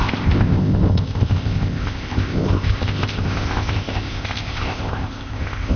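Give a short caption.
A mountain bike rolling fast down a loose dirt singletrack: wind buffets the microphone over the steady rumble of the tyres on dirt, with frequent sharp clicks and rattles over the rough ground.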